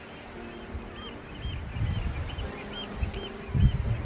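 A bird calling over and over, a short high note repeated two or three times a second, with a low rumbling noise that builds in the second half.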